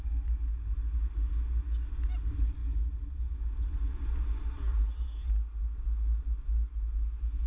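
Race car engine and road noise heard from inside the cabin while the car is driven around the track: a loud, steady low rumble.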